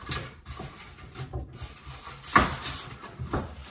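Scattered plastic clicks and knocks of a new Bosch French-door refrigerator's interior shelves and bins being handled and fitted, with the loudest knock about two and a half seconds in and another about a second later.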